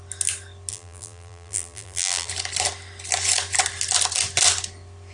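Pokémon trading cards and the booster pack's wrapper being handled at a table: a series of short, irregular rustles and crinkles, heaviest between about two and five seconds in, over a steady low hum.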